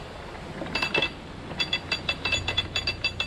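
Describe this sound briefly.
Canal lock paddle gear wound with a windlass.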